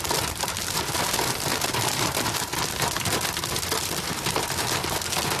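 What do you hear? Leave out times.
Hail and heavy rain pelting a car's roof and windshield, heard from inside the cabin as a loud, steady, dense clatter of rapid hard impacts.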